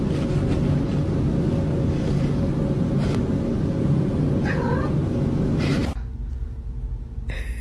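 Domestic cat growling and yowling low and steadily, with a short, higher, wavering cry about four and a half seconds in. The sound cuts off abruptly about five and a half seconds in, leaving only a faint low hum.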